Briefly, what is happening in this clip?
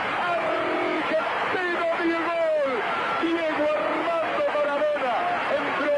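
Spanish-language football commentator's goal call: a few excited words.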